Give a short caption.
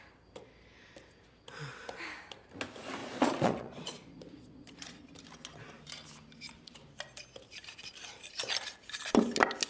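Metal cutlery clinking and scraping on a table.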